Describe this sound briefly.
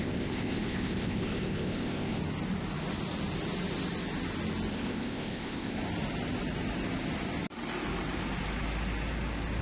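Diesel engines of intercity buses pulling away along a busy road, over steady traffic noise.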